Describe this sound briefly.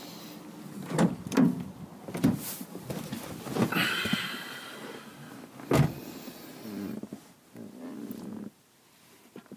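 Knocks and clicks from handling a Rover 45 hatchback's boot and interior trim.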